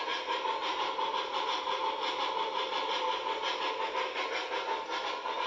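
MTH O-scale Norfolk and Western steam locomotive model's onboard sound system playing steam chuffing: a rapid, even run of chuffs over a steady hiss.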